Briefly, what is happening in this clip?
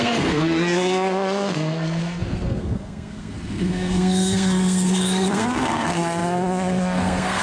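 Rally cars at full attack on a gravel stage, one after another: engines revving hard and falling away again and again through gear changes and lifts off the throttle, with gravel spraying from the tyres.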